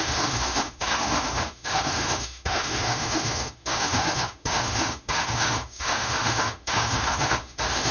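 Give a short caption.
A stick of coloured chalk being rubbed hard into a mound of salt on a sheet of paper, grinding the grains in a grainy rasp. It goes in quick repeated strokes with short breaks between them, the chalk wearing down to tint the salt.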